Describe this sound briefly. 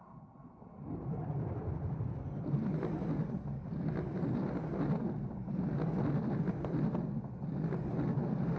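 Metre-gauge train rolling directly over a microphone lying between the rails.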